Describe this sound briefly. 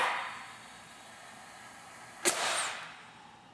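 Tippmann Clicker 700 air-powered die cutting press cycling.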